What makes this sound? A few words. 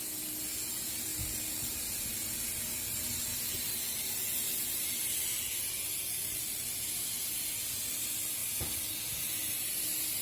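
hiss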